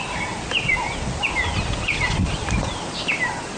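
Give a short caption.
Small birds chirping, many short quick calls one after another over a quiet outdoor background.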